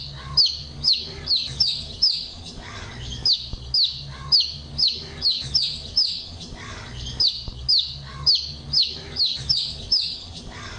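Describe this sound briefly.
A group of young domestic chicks peeping continuously.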